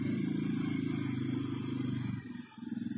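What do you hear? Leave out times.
CFMoto CForce 600 ATV's single-cylinder engine running under throttle while riding.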